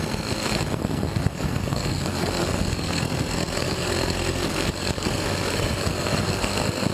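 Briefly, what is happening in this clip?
Dirt-track race car engine heard from on board at racing speed on practice laps, running without its restrictor plate. The engine note climbs along the straights and falls away into the turns, over and over.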